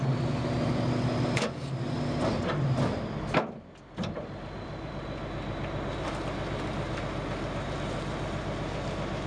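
McNeilus rear-loader compactor running a packing cycle, its hydraulics driven by the truck's Cummins 8.3-litre six-cylinder diesel and making a steady drone as the packer blade sweeps through the hopper. A sharp metallic clunk comes about three seconds in as the blade shifts, then a steadier running sound.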